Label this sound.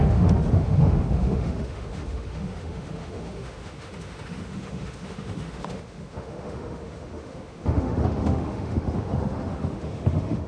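thunderstorm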